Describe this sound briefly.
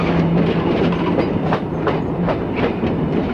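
Coal hopper cars of a freight train rolling past close by: a steady rumble of steel wheels on rail, with a run of wheel clicks over rail joints.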